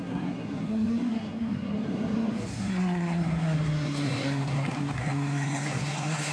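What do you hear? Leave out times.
Historic rally cars driven hard on a closed stage, their engines revving up and dropping back again and again as they accelerate and change gear, one car after another.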